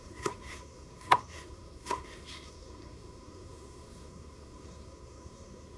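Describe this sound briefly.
Kitchen knife cutting tomato and red onion on a cutting board.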